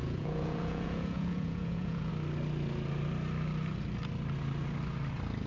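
ATV engine running at a steady, moderate pace while riding, its pitch rising and falling a little with the throttle.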